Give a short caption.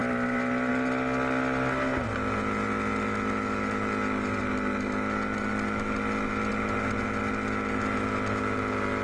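Vintage racing motorcycle engine under hard acceleration, heard from on the bike.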